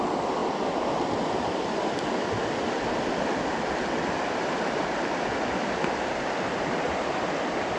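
Shallow stream running over a rocky bed: a steady rushing of water.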